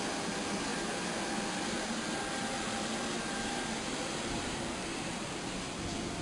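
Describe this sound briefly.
Greater Anglia intercity train of Mark 3 coaches running through the station at speed: a loud, steady rumble and rush of wheels on the rails and air along the coaches.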